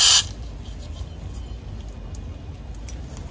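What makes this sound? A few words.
spray can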